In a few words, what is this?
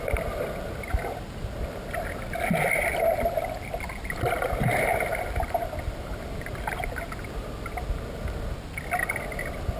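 underwater water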